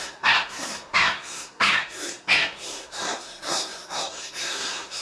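A young man huffing hard through his mouth while doing push-ups, in quick, even, noisy breaths of about three a second. Near the end the breaths turn longer and more drawn out.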